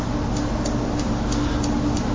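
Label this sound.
push button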